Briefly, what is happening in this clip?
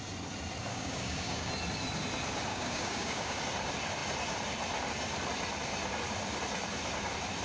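Express passenger train hauled by an EMD WDP-4 diesel locomotive running through at speed.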